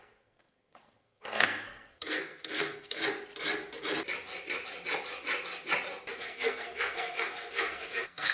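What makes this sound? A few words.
hand file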